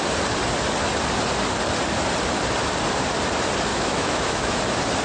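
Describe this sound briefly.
River rapids: water rushing and churning over and around boulders in a steady, unbroken rush.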